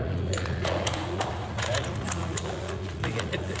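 Rigid plastic cervical collar being handled and fitted, giving a run of irregular sharp plastic clicks and knocks over a steady low hum, with faint voices.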